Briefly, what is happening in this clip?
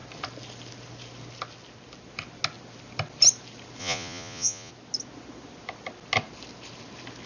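Light, irregular clicks and taps of a small precision screwdriver backing tiny screws out of a Canon EOS 60D's body, with gloved hands handling the camera. A faint low hum runs underneath.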